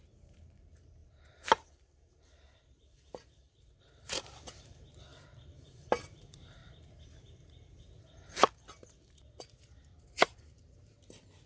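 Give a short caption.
Cleaver chopping through banana flower onto a wooden chopping board.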